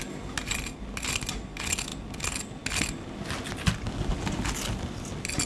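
Crisp breaded crust of a deep-fried chicken strip crackling faintly as a fork scrapes and breaks into it, in short irregular crackles a few times a second, thinning out a little past the middle. The crackle is the sign of a dry, crunchy coating.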